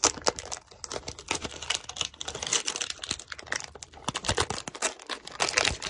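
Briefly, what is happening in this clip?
A perfume carton being opened by hand.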